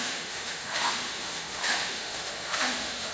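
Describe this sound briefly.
Wire mesh welding machine cycling.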